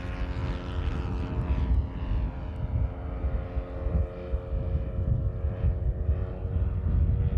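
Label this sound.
model airplane engine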